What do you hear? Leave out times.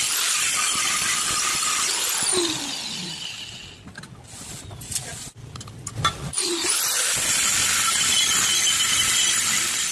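An electric angle grinder with a thin cut-off disc cuts through a metal plate with a loud, steady, high screech.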